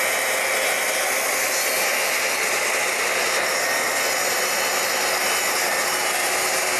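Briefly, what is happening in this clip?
Cordless plunge saw cutting along a guide rail through a 48 mm stack of laminated wood board and MDF at its full 46 mm depth, a steady sawing noise with a high whine held throughout.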